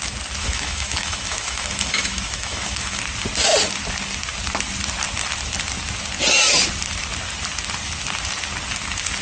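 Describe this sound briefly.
Noodles sizzling in a pan on a camp stove: a steady soft sizzle with light crackling, broken by a few brief louder sounds.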